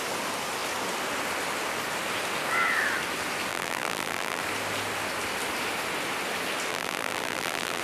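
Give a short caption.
Steady rain pouring on coconut palm fronds and surrounding foliage, an even hiss of falling water.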